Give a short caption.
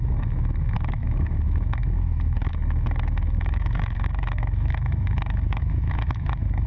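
ATV engine running as the quad rides a rough dirt trail, its drone rising and falling a little with the throttle, with frequent knocks and rattles from the rack and frame over bumps.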